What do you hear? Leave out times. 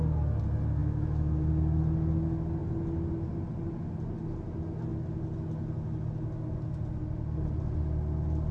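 Mercedes-Benz O405NÜ bus's horizontal six-cylinder diesel engine pulling under way.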